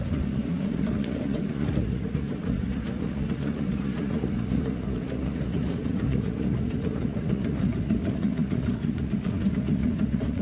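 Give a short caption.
A 7¼-inch gauge miniature steam locomotive running along its track, heard from the footplate: a loud, steady rumble of the engine working and the wheels on the rails.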